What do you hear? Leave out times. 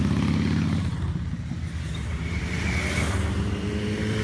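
Motorcycles riding past close by, one after another. Their engines swell and fade as each one passes, with the pitch rising and falling as riders accelerate away.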